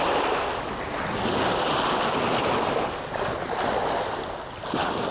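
Small waves washing up and draining back over a pebble beach, the rush of surf swelling and easing twice, with one sharp click near the end.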